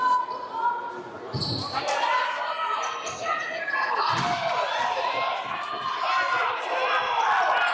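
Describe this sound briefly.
Basketballs bouncing on a hardwood gym floor as players dribble and run the court, with shouting voices of players and spectators, all echoing in a large gymnasium.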